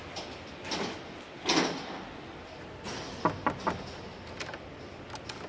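Wooden door being handled and opened: two rustling handling noises about a half and one and a half seconds in, then two sharp latch clicks about three seconds in, over a steady background hiss.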